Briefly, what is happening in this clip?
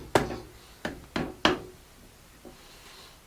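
Rubber mallet tapping on a cam holder of a Honda CB750 cylinder head, to break loose a part that is stuck on. The light taps come in about four short bursts of four to six blows, each with a faint metallic ring.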